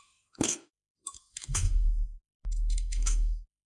Elevator Sounds - Button Clicks
Elevator buttons being pressed, small assortment